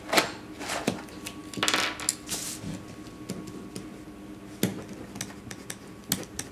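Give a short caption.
Index cards being flipped through in a wooden card-file box.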